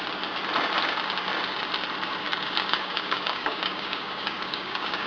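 Battered dulong (silverfish) patties sizzling in shallow hot oil in a frying pan, a steady sizzle dotted with fine crackles, with one sharper tick just after the start.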